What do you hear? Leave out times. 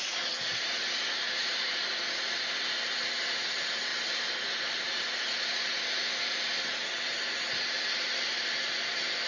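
Vacuum cleaner running steadily, a loud rush of air over a motor hum, as it suctions dust from a vacuum brush head.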